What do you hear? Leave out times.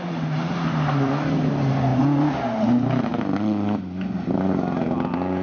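Hillclimb race cars passing one after another at speed, each engine note climbing and dropping repeatedly as the cars accelerate and shift gear through the bends.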